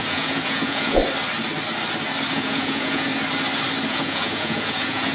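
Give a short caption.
A large sawmill band saw running steadily, its blade going through timber.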